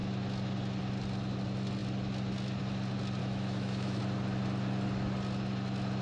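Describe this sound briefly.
Cockshutt 1955 tractor engine running steadily while it powers a New Holland 7220 discbine mower cutting hay.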